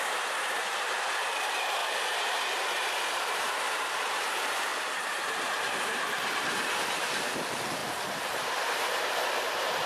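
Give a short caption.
Long electric-hauled freight train of tank-container wagons rolling past at speed, hauled by locomotive BB 27003.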